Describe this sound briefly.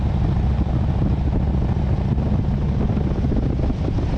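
Harley-Davidson Sportster S's V-twin engine running at a steady cruise, with wind rushing over the microphone.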